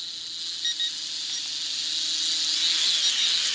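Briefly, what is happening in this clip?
ATTOP X-Pack 10 mini quadcopter's small propeller motors whining, growing louder as it comes in close.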